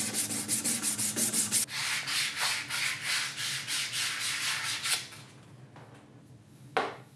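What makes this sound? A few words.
sanding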